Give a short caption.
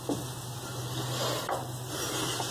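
Irregular metallic clinks and clicks of hand tools and bolts as an alternator is bolted back onto its engine-mounted bracket.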